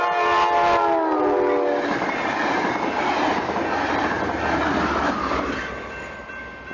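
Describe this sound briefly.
Train horn at a level crossing.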